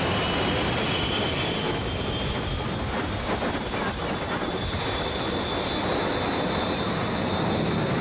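Airplane jet engines running loud: a dense rush with a steady high whine that rises slightly in pitch, the low rumble growing near the end.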